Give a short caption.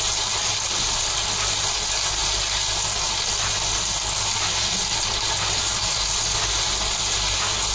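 Steak sizzling in a hot pan: a steady, dense sizzle with fine crackling, over a low steady hum.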